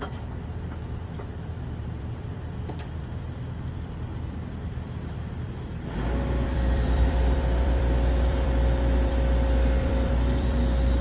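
Compact excavator's diesel engine running steadily. About six seconds in it becomes louder and a steady whine joins it.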